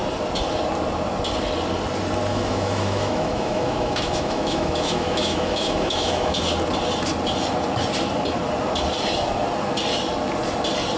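Metal utensils clinking and scraping against a large aluminium wok and pots, a string of clatters starting about a third of the way in, the loudest near the end. Under it the gas burner keeps up a steady roar.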